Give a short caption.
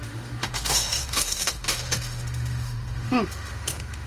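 Coin pusher machine in play: quarters dropping and clinking against the coins on the playfield, over a steady low hum.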